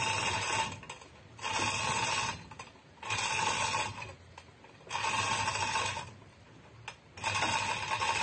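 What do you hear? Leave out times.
Manual chain hoist lowering an engine.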